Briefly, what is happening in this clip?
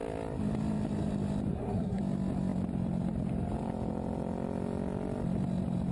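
Kawasaki ER-6n's parallel-twin engine running loud through an Akrapovic replica exhaust with its dB killer removed.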